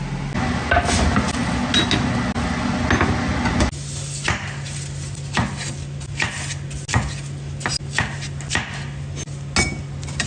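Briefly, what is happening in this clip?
Kitchen knife chopping tomato on a wooden cutting board.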